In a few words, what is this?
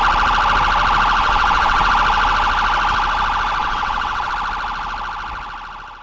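siren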